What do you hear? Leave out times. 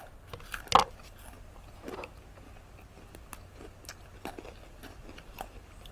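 Close-up eating sounds: crunching and chewing of Pepero almond chocolate sticks and Oreo cookies, with many sharp bite snaps.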